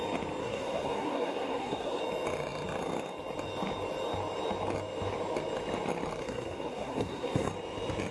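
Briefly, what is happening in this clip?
Electric hand mixer running steadily at one speed, a continuous motor whir as its twin beaters whip eggs and sugar into a light, fluffy batter.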